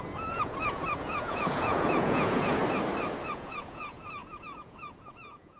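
Ocean surf: a wave swells, washes in and fades away, with a bird calling over it in short repeated notes, several a second, that fade out near the end.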